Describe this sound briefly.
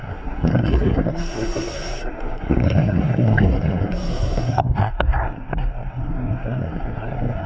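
Scuba diver's breathing through a regulator, heard underwater.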